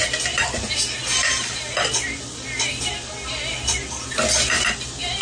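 A spoon stirring in a cooking pot, clinking and scraping against the metal sides in irregular sharp knocks.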